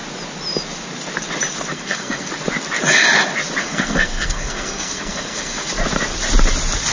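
A hunting dog panting close by, over footsteps and scuffs on loose limestone rocks and brush. There is a short rustle about three seconds in and a few louder knocks a little past midway.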